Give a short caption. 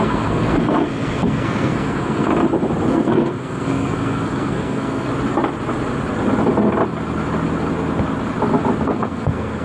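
Flatbed tow truck's engine running steadily while it drives the tilting bed and winch that lower the car.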